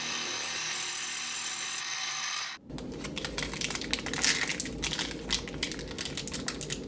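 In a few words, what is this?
milling machine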